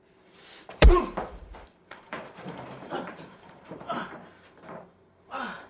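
A loud blow landing on a man, a single thud about a second in, followed by the struck man gasping and groaning in short bursts.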